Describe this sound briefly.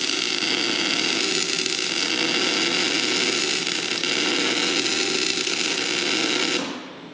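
Electric welding arc burning steadily while a tack weld is laid on a steel axle hub.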